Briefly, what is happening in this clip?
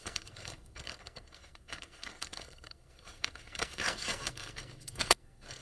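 Plastic courier mailer bags crinkling and rustling as they are handled and opened.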